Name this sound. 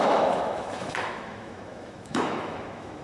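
baseball glove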